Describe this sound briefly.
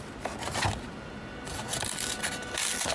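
Paper card sheet being peeled open by hand: a few small clicks and crinkles.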